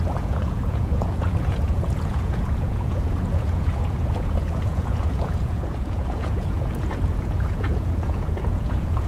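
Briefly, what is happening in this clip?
Choppy lagoon water lapping and splashing against a concrete slipway, many small irregular splashes over a steady low rumble of wind on the microphone.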